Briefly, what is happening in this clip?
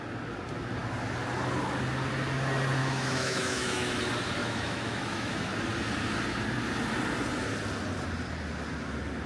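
Road traffic: cars driving past on a city street.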